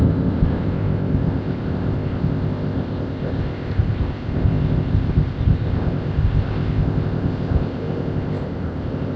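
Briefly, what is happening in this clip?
Heavy mining equipment working: the diesel engines of a Hitachi 870 excavator loading Caterpillar 777 haul trucks, a steady low rumble.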